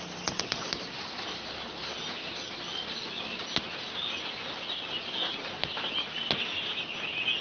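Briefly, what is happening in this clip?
Many newly hatched quail chicks peeping continuously among their eggs, a dense stream of short, high chirps.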